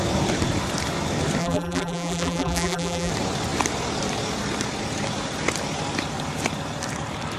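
Steady rushing outdoor noise, with faint, irregular clicks of flip-flop footsteps on pavement about once a second.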